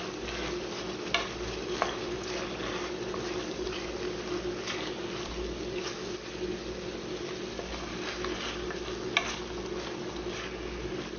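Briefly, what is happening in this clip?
Chicken pieces and green peppers sizzling in oil and sauce in a wok, stirred with a wooden spatula that clicks and scrapes against the pan a few times. A steady low hum runs underneath.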